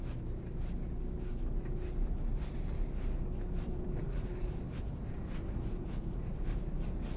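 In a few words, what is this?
footsteps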